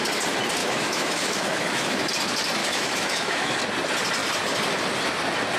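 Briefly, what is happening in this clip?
Freight train of tank cars and a covered hopper rolling past close by, its steel wheels rattling and clicking on the rails in a steady, unbroken noise.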